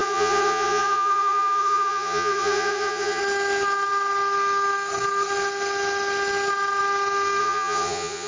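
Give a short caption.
CNC router spindle whining at a steady high pitch, with the hiss of the bit cutting a 2D pattern into a board.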